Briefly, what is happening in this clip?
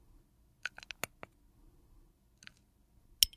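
Small tools and cosmetic containers clicking, tapping and scraping lightly, handled as makeup is worked.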